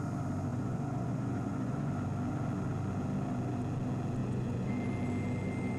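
Steady, loud, low droning rumble, like an engine or aircraft drone, from an ambient soundtrack, with a thin high tone entering about four and a half seconds in.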